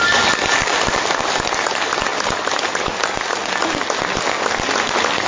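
Audience applause breaking out as the singing ends and carrying on steadily, with many single claps standing out.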